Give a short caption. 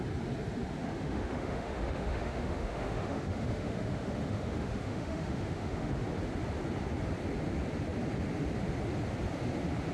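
Heavy surf from a rough sea breaking and washing up the beach: a big, steady noise of waves, swelling slightly a few times.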